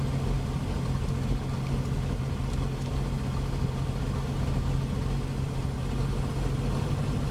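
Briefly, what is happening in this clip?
Light single-engine airplane's piston engine and propeller running at low taxi power, heard from inside the cockpit.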